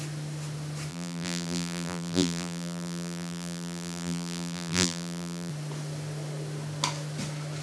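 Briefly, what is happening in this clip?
Several light knocks and clicks from a paintbrush and painting gear on the table.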